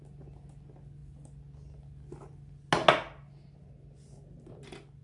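A small screwdriver set down on a table with a sharp double clatter about three seconds in, amid faint clicks and rustles of gloved hands handling the pouch and its metal D-ring clip over a steady low hum.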